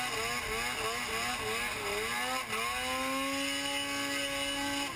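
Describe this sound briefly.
Ski-Doo snowmobile engine running hard as the sled skims across water in tight circles.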